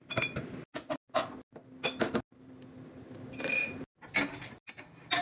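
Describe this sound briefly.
Glassware being handled and set in place: a string of light taps and clinks as glass jars, mugs and stemmed glasses touch the wooden tray, the metal rack and each other.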